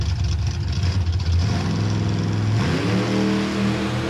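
V8 drag-racing engine in a vintage pickup truck rumbling at the starting line, then launching about three seconds in, its pitch climbing quickly as it accelerates hard.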